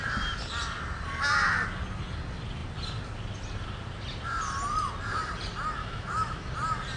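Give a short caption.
A flock of birds calling together, many short rising and falling notes overlapping without a break, over a steady low rumble.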